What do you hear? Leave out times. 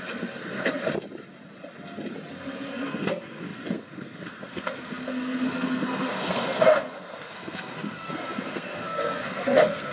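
Wheel loader's diesel engine working under load as it pushes soil, its sound swelling and easing with the work.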